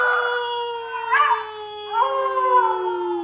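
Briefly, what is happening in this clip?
Several dogs howling together, long overlapping howls that slide slowly down in pitch.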